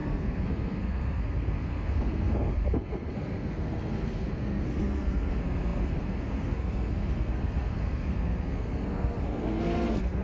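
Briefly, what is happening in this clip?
Funco FD9 sand car's twin-turbo LS V8 running hard under acceleration, over a heavy low rumble.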